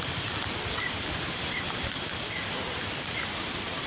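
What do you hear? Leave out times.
Steady high-pitched drone of insects.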